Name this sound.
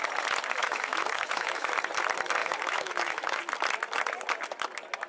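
applause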